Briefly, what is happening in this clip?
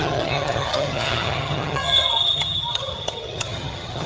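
Basketball bouncing on a gym court during a game, with indistinct voices of players and spectators echoing in the hall. A few short high squeaks come in now and then.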